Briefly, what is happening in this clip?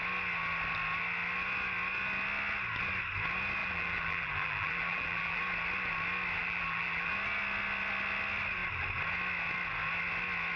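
Winged dirt-track sprint car's V8 engine, heard from a camera mounted on the car, running hard at racing speed.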